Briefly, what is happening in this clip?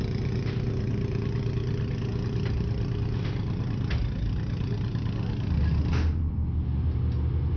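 Riverboat's diesel engine running with a steady, deep drone.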